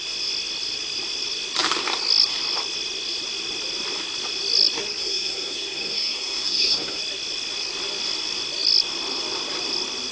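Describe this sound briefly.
Night insects trilling steadily.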